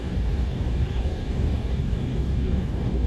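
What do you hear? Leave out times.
Cabin noise of an Embraer 190SR taxiing after landing: a steady low rumble from its GE CF34-10E turbofan engines at low taxi power, together with the drone of the airframe rolling along the taxiway, heard from inside the cabin beside the engine.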